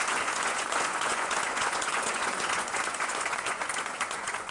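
Audience applauding: many hands clapping at once, thinning out gradually toward the end.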